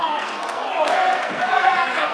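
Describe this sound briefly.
Basketball dribbled on a hardwood gym floor amid spectators' voices echoing in a large gym.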